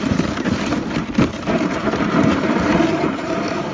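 Dog sled moving over snow: the runners scrape and crunch along the snow while the sled frame rattles and knocks, a dense noise with many small clicks that cuts off suddenly near the end.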